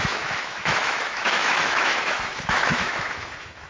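Audience applauding, faint, dying away about three and a half seconds in.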